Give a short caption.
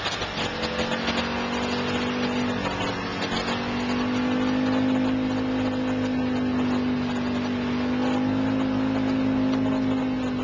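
Off-road vehicle engine running at steady high revs while driving through muddy floodwater.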